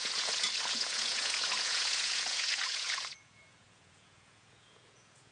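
Battered pork ribs deep-frying in hot oil in a wok: a loud, dense sizzle with many small crackles. It cuts off suddenly about three seconds in, leaving only a faint background.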